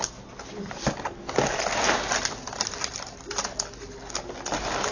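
Crinkling and rustling of a saltine cracker box's plastic sleeve as crackers are taken out, thickest about a second and a half to three seconds in, with small sharp clicks throughout.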